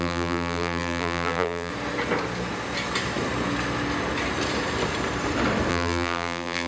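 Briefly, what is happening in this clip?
Hydraulic demolition excavator's diesel engine running under load while its demolition shear crushes concrete, with many sharp cracks, knocks and clattering debris over the steady engine tone.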